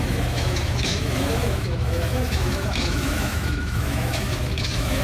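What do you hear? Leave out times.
Steady room noise of a gym, a low hum under an even hiss, with a few short clinks at irregular moments.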